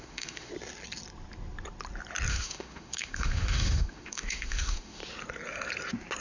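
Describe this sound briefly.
Close-miked ASMR mouth sounds: a stream of small wet clicks and smacks, with occasional chewing. Several louder low, muffled bursts come at intervals.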